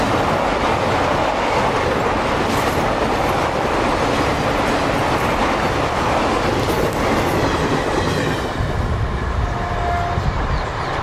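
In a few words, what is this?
train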